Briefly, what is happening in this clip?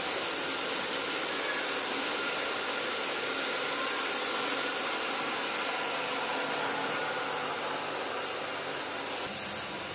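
Gravity-feed paint spray gun hissing steadily as compressed air atomises paint.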